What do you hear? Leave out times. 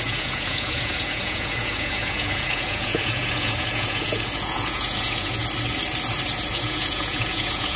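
Tap water running in a steady stream into a pot of halved corn cobs, filling it to cover the corn.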